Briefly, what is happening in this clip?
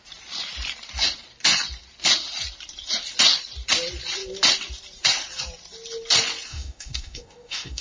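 Machete blade chopping into dry branches and brush on the ground: a run of sharp, loud strikes.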